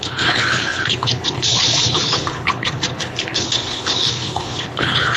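A fork whisking raw eggs in a small bowl: quick, faint, irregular taps and scrapes.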